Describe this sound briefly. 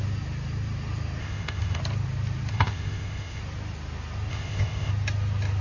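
A steady low machine hum runs throughout. Over it come a few sharp clicks and knocks of PVC pipe and fittings being handled.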